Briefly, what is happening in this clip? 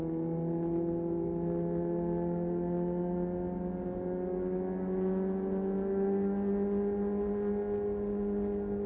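Honda CBR600RR inline-four engine with a Leo Vince aftermarket exhaust, heard on board while riding. The pitch climbs and eases gently.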